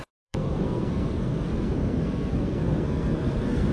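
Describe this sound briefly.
Steady wind noise buffeting the microphone over surf washing against the rocks below a sea cliff.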